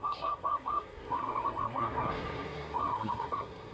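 A bird calling: three quick runs of short hooting notes, about seven a second, each run shorter than the one before.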